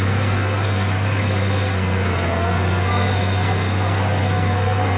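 International Harvester 956 XL tractor's six-cylinder diesel engine running steadily under load while pulling a disc harrow, heard from inside the cab as a loud, even low drone.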